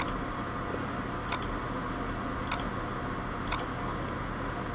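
Computer mouse clicking, about four clicks roughly a second apart, each a quick pair of ticks, over a faint steady room hum.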